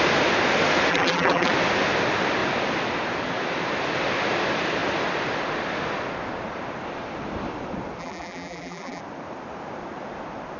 Montdardier, France - Wind in a fir
Wind is playing with the only fir of this small mountain. This makes powerful squall.
1 May 2016